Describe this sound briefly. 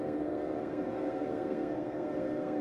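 Jet airliner cabin noise during the climb after takeoff: a steady hum with several engine tones in it.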